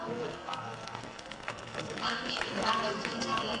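A voice speaking over a public-address system to a large outdoor crowd, clearer in the second half, with scattered short clicks and crowd noise underneath.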